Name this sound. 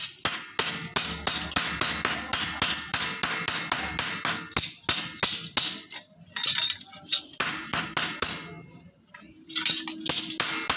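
angle grinder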